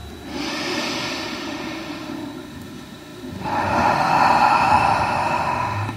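A woman's slow audible breathing close to the microphone: two faint breaths, the second louder and longer, in a calm, natural meditation rhythm.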